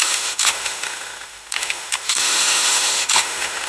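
Handheld camera's lens and body: a few sharp clicks and knocks from handling, with a steady whir for about a second near the middle as the lens zooms out.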